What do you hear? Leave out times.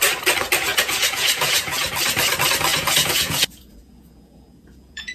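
A silicone spatula beating egg whites into meringue by hand in a ceramic bowl.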